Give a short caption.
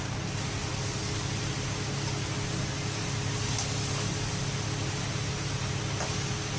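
Long metal spatula stirring chicken pieces and masala in a steel kadhai, with sharp clicks of the spatula against the pan now and then, over a steady machine hum.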